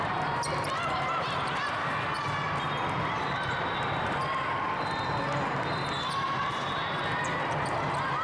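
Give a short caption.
Sound from the floor of a volleyball match in a gym: sneakers squeaking on the court and sharp hits of the ball, over steady crowd chatter.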